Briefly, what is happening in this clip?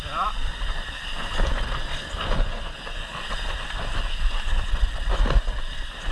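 Mountain bike descending a dirt trail: wind buffets the microphone and the tyres rumble over the ground, with sharp knocks from the bike hitting bumps several times.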